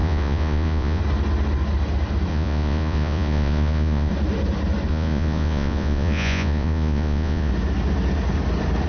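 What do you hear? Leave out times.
Norfolk Southern freight train's diesel locomotives passing at a crawl as the train pulls out of the yard: a loud, steady low engine drone.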